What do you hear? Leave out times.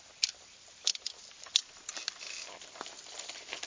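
Crunching and crackling of footsteps on dry leaf litter and twigs.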